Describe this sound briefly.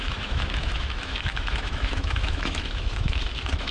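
Mountain bike tyres crunching and crackling over a loose gravel track, with wind rumbling on the action camera's microphone.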